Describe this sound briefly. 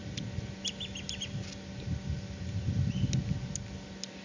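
Birds calling in short, repeated chirps.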